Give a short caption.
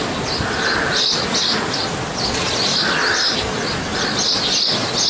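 Small birds chirping repeatedly in short high calls.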